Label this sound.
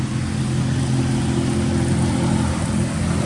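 engine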